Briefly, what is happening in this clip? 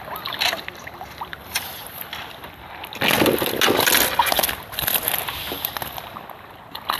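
Water splashing as a keepnet full of small chub is lifted and tipped, the fish flapping in the mesh.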